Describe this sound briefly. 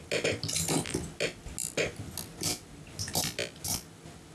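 Computer mouse clicking, faint and irregular, in quick flurries with short pauses between them.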